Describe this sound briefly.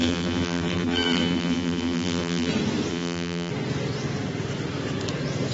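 Short, high squeaking calls of macaques.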